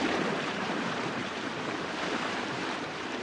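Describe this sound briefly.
Sea water rushing and splashing.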